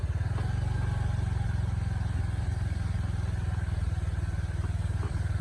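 Engine running steadily under low load, a fast, even low throb.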